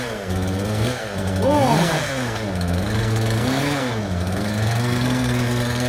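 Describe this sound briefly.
Gas chainsaw idling.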